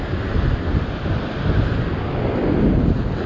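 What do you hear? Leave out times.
Surf breaking and washing over a rock ledge, with strong wind buffeting the microphone.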